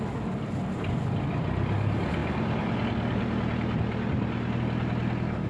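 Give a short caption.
Engine of a wooden passenger boat running under way: a low drone under the rush of wind and water.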